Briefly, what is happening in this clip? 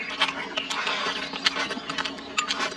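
A person eating close to the microphone: irregular chewing and lip-smacking clicks, with chopsticks scraping and tapping on a plate.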